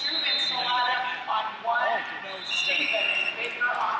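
Indistinct voices of people talking in a large hall, with a brief high tone a little under three seconds in.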